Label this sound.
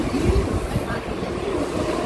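train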